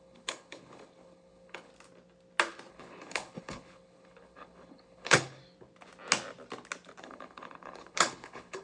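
Clear plastic clamshell takeout container being pried at, its lid giving irregular clicks, crackles and sharp snaps, the loudest about two and a half, five and a half and eight and a half seconds in. The lid is stuck and will not come open.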